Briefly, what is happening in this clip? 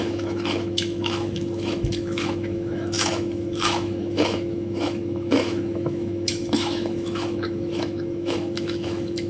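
Close-up mouth sounds of biting and chewing crisp raw fruit pieces: a string of sharp, uneven crunches with wet chewing between them, over a steady low hum.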